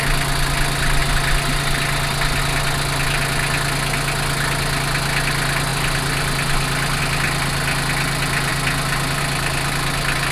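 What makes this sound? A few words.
tractor engine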